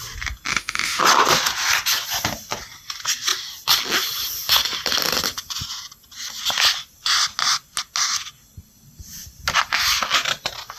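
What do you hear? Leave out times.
Pages of a large hardback photo book being turned and smoothed flat by hand: irregular paper rustles, swishes and soft scrapes with small clicks.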